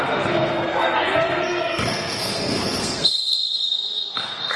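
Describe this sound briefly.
A basketball bouncing repeatedly on a gym floor during play, with players' voices echoing in a large sports hall.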